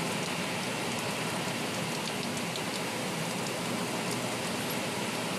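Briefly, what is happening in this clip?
Heavy rain falling in a steady hiss.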